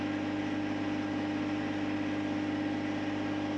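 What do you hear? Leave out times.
John Deere compact tractor's diesel engine idling steadily, with an even, unchanging hum.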